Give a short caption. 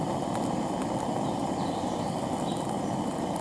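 Steady rushing noise with a faint steady hum and scattered bird chirps.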